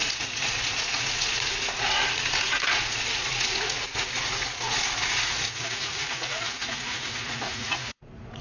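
Chopped carrots and green beans sizzling in ghee in a frying pan, turned with a wooden spatula that scrapes against the pan now and then. The sizzle cuts off abruptly near the end and comes back fainter.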